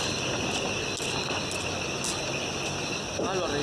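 A chorus of night insects, crickets, keeps up a steady high-pitched trilling, with a few faint clicks. A person's voice comes in briefly near the end.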